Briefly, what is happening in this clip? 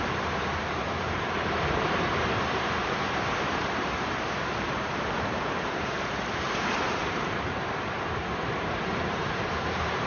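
Sea surf on a sandy beach.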